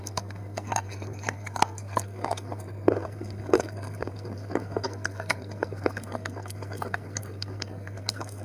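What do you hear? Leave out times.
Close-up chewing and crunching of wet chalk paste, with irregular crisp crunches and wet mouth sounds.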